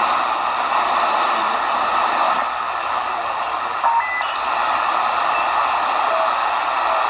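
Degen DE1103 shortwave receiver in AM mode giving out static hiss while being tuned down through the 80-meter band. The hiss dulls about two and a half seconds in, a click follows about a second later, and brief whistles of carrier tones come and go as the tuning passes signals.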